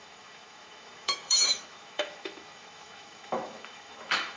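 A spoon knocking and scraping against a stainless steel pot while vegetables are stirred in it: a few separate knocks, the loudest about one and a half seconds in.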